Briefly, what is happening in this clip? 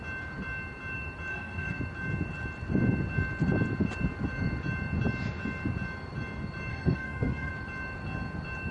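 Grade-crossing warning bell ringing on and on over a low rumble beside a stopped freight train.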